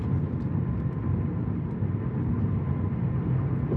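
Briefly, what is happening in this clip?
Steady low road and engine rumble inside a car cruising at highway speed, with a faint steady high whine and scattered small ticks.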